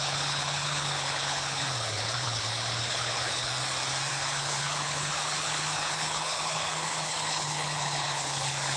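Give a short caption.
International pulling tractor's turbocharged diesel engine running wide open under full load as it drags the weight-transfer sled.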